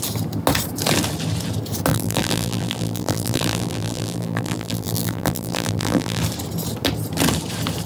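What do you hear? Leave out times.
Hands crushing and crumbling soft, powdery chalk, loose purple-dyed powder and white chunks: an irregular run of dry crunches and crackles with sharper snaps now and then. A faint steady low hum lies underneath.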